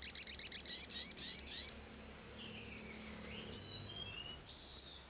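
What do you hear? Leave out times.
Male olive-backed sunbird singing.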